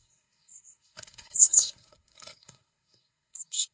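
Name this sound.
blue tit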